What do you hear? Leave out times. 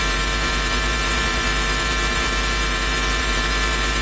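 Steady electrical mains hum with a faint hiss, made of many even tones that do not change.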